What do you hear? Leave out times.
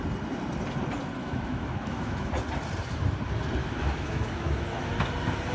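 Electric low-floor trams running along street track.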